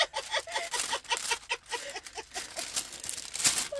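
A woman's cackling laughter, a quick run of short pitched bursts, over paper crinkling, ending in a drawn-out falling vocal tone near the end.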